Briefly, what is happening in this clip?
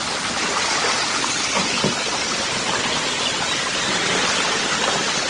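Steady splashing and churning of shallow water as a dense mass of magur catfish fingerlings thrash around a man wading through the tank.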